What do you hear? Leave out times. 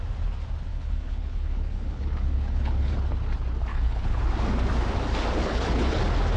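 A car driving slowly over a rutted, muddy dirt track, heard from a microphone mounted outside the car.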